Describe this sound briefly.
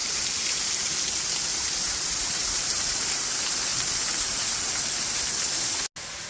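Small curtain waterfall splashing down a rock face into a pool, a steady rushing hiss of falling water.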